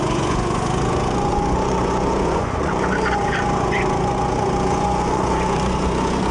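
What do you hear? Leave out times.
Go-kart's small engine running hard on a lap, its pitch dipping and climbing again several times as the kart slows for corners and accelerates out of them.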